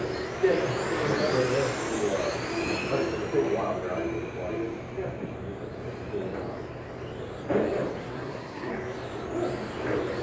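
Several 1/10-scale electric RC touring cars racing on a carpet track, their motors whining in overlapping pitches that rise and fall as the cars accelerate and brake through the corners. A sharp knock comes about seven and a half seconds in.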